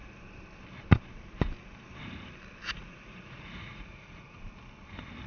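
Two sharp knocks about half a second apart, followed by a lighter click about two and a half seconds in, over a faint steady background hum.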